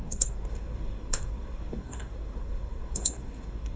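Four short, sharp clicks about a second apart from a computer keyboard and mouse while code is pasted into an editor, over a faint low hum.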